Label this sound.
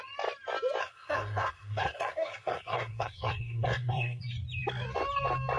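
francolin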